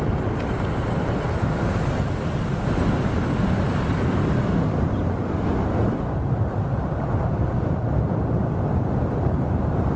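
Strong wind blowing: a steady, rushing noise weighted to the low end, its higher hiss thinning about two-thirds of the way through.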